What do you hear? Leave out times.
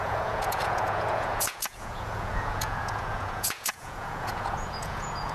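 Pneumatic stapler firing staples through wire mesh into a wooden frame.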